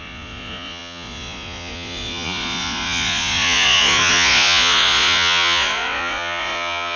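The K45G4 turbine jet engine of a radio-controlled F-22 Raptor model running during a pass overhead, growing louder to a peak about three and a half to five and a half seconds in, then easing off as it moves away.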